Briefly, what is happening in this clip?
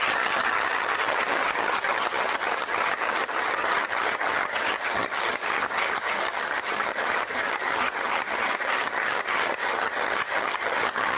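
Theatre audience applauding.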